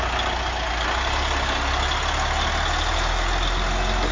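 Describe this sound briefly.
Model truck's simulated diesel engine sound running, its pitch stepping up and down as it drives.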